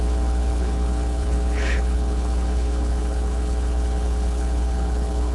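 Steady electrical mains hum with a faint hiss, a low buzz with evenly spaced overtones; two faint short puffs of noise, about one and a half seconds in and near the end.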